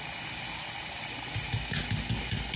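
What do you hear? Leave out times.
Water running steadily from a tap while hair is being wet.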